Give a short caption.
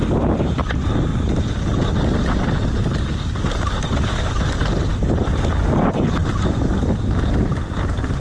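Wind buffeting the microphone of a mountain bike rider moving at speed, with steady rough trail noise underneath.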